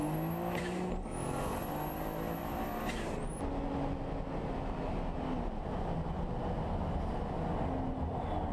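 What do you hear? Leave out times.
Turbocharged VW VR6 engine heard from inside the cabin under hard acceleration.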